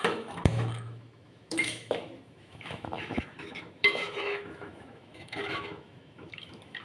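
A steel ladle stirring a coconut-milk curry in a clay chatti pot, scraping and knocking against the pot's sides and bottom in a string of strokes, roughly one a second.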